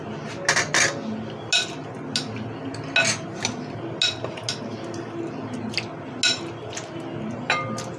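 Metal spoon clinking against serving bowls while chickpea chaat is spooned from one bowl into another: about a dozen sharp, irregular clinks.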